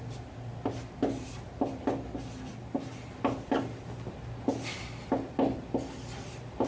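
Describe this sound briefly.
Chalk writing on a chalkboard: a run of short, sharp taps and scrapes at irregular intervals as letters are written, over a low steady hum.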